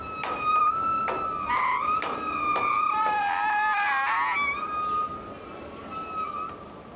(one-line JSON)
{"title": "Levent metro station, a week of transit, monday morning - Levent metro station, a week of transit, thursday afternoon", "date": "2010-09-30 15:05:00", "description": "Isn diversity just repetition on different scales?", "latitude": "41.08", "longitude": "29.01", "altitude": "143", "timezone": "Europe/Istanbul"}